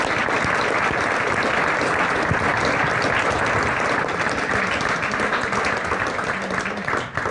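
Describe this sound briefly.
Audience and panelists applauding.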